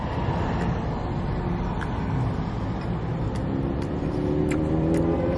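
Steady low vehicle rumble with a few light clicks of a plastic fork on a takeout container. A low, drawn-out hum joins in during the second half.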